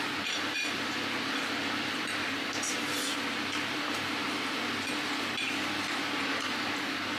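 A few scattered light clicks of forks and spoons against plates as people eat, over a steady low hum.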